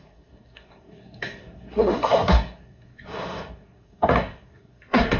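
Close-miked noodle eating: several short bursts of slurping and chewing mixed with knocks and scrapes of a fork against the plate, some bursts starting with a sharp knock.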